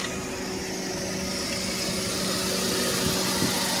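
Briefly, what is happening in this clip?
Acura TSX idling with its cooling fan running: a steady hum under a rushing hiss that slowly grows louder.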